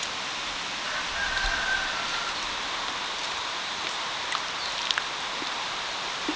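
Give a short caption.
Steady hiss of running water outdoors.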